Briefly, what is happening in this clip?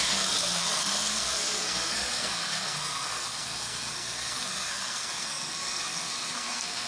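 Lionel 610 Erie switcher, a postwar O gauge model diesel, running on tubular track: its electric motor and gears whir and the wheels clatter along the rails.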